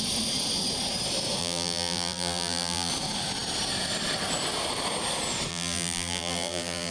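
Small gas turbine of a large-scale model T-33 jet running while it taxis on the ground: a steady jet rush with a high whine that climbs in pitch and then falls away over the last few seconds as the throttle changes.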